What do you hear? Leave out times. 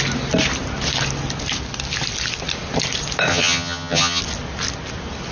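Raw chicken breast cubes being tossed with spices in a ceramic bowl with a spatula.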